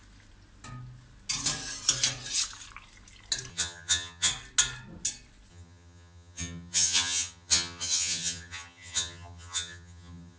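Wire-mesh strainer scooping cooked penne out of a stainless steel pot and tipping it into a pan of cream sauce: metal clinking and scraping against the pot and pan, with wet pasta dropping and water dripping. The clatter comes in two busy spells, about one and a half seconds in and again about seven seconds in.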